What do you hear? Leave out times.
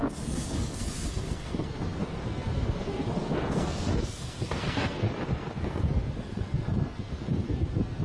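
Thunderstorm: steady rain with low rolling thunder.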